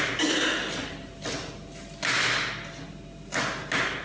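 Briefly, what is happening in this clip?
Knife chopping on a cutting board on a steel worktable: about five irregular chops.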